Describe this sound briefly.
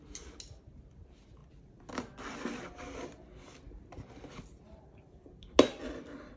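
A cardboard shipping box being opened by hand: irregular scraping and tearing of packing tape and cardboard flaps.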